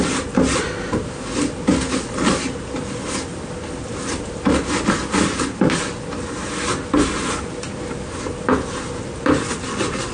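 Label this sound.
scrubbing brush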